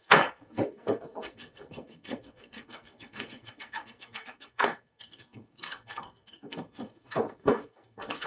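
Restored Goodell-Pratt hand drill being handled: a fast, even run of light metallic ticks, about seven or eight a second, as the chuck and gearing are turned. Then scattered clicks and taps as a spade bit is set in the chuck and tightened.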